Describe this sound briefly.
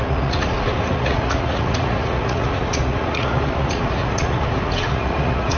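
Eating rice and chicken curry by hand: faint, irregular small clicks and soft squishes as fingers mix the rice on the plate, over a steady low background noise.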